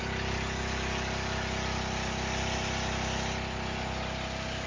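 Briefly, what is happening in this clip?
Motor bangka's engine running at a steady drone, with wind and water hiss over it.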